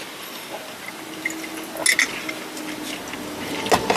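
A person drinking juice from a small plastic cup: quiet liquid and swallowing sounds, with two quick clicks about two seconds in and a sharper click near the end.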